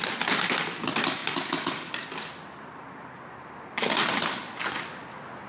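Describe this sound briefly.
Paintball markers firing in rapid strings of shots: several separate bursts with pauses between them.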